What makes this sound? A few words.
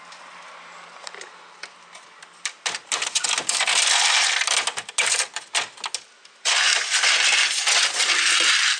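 ice cubes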